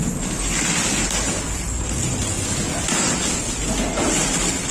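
Parcel packaging rustling and crinkling as it is pulled and torn open by hand, with louder bursts about a second in and again around three seconds in.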